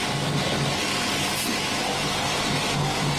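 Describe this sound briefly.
Pressure washer running, a steady low hum under the hiss of its water jet blasting the inside of a car's front wheel well.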